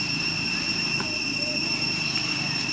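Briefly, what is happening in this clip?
Steady outdoor background: a constant high-pitched whine over a low rumble, with a few faint clicks.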